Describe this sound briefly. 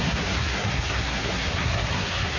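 Water from a fountain's pipe spout splashing into a concrete pool: a steady hiss over a low rumble.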